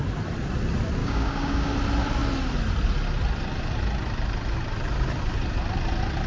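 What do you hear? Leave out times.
Street traffic: cars and motorbikes running past in a steady rumble.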